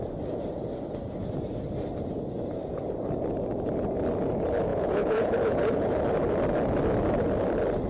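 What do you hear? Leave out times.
Steady rushing wind noise on an action camera's microphone while snowboarding downhill, mixed with a snowboard scraping over packed snow.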